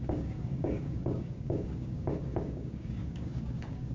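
Dry-erase marker writing on a whiteboard: a run of short strokes, about two a second, over a steady low hum.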